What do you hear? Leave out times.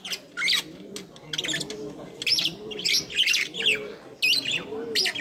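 Caged small birds chirping and chattering steadily, a dense run of short, high calls.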